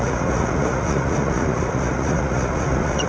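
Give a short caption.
FPV quadcopter's electric motors running steadily: a whirring hiss with a faint high whine on top.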